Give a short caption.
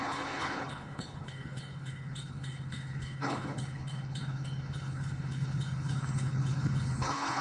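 Approaching diesel freight locomotive blowing its air horn for a grade crossing.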